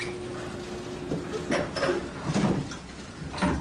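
Elevator car's single-speed sliding door closing: a steady low hum for the first second and a half or so, then several knocks and clunks.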